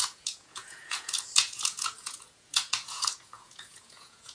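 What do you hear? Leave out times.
Rolled paper tubes crinkling and rustling as hands bend and straighten them around a tin can, a quick, irregular run of small crackles.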